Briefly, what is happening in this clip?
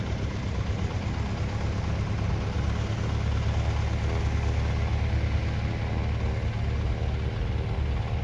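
An engine running steadily at low revs, with a constant low rumble and no change in level.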